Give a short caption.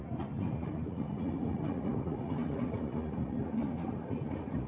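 Express train coaches rolling past close by at speed.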